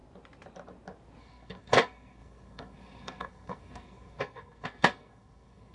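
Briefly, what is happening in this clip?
Screws being driven by hand into a rebuilt viscous fan clutch hub: an irregular run of light metal clicks and taps from the screwdriver and screws.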